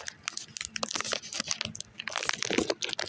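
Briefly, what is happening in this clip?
A chocolate bar being broken into pieces in its wrapper: crinkling packaging and a run of short, sharp snaps and crackles.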